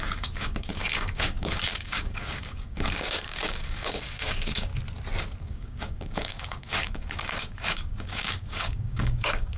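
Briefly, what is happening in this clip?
Hands kneading and pressing sticky clear slime tinted with nail polish.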